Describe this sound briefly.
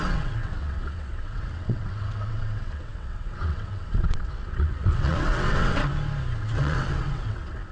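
Can-Am Commander side-by-side's V-twin engine running, heard from inside the cab, revving up and easing off several times as the machine drives along a gravel trail.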